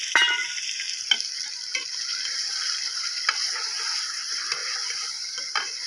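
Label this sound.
frying food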